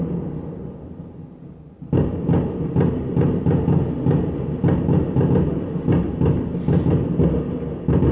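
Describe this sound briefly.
Fireworks going off.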